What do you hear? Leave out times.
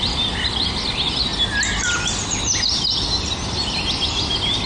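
Several songbirds chirping and singing: a continual run of short, high chirps and quick trills, busiest in clusters rather than at an even rhythm.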